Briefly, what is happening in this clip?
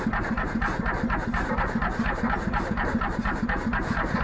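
1943 Bjørnevik 20 hp single-cylinder semi-diesel (hot-bulb) engine running steadily at idle, with an even, unchanging beat.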